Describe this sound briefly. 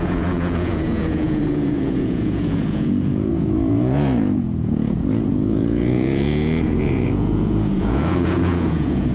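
KTM Adventure motorcycle engine breathing through a Yoshimura R77 full-system exhaust while being ridden. The engine note rises and falls continuously as it accelerates, changes gear and rolls off, with a few quick drops and climbs in pitch.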